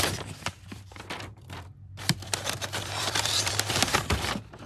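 Brown kraft packing paper crinkling and rustling as it is pulled and crumpled out of a cardboard box, in two spells with a short pause about one and a half seconds in.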